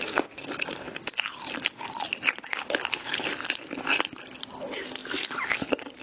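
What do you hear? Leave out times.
Close-up crunching bites and chewing of crispy fried chicken dipped in melted cheese sauce, with many irregular crackly crunches.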